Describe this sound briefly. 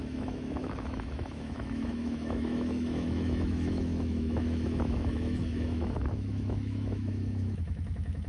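ATV (quad bike) engine running steadily while riding, with scattered clatter on top.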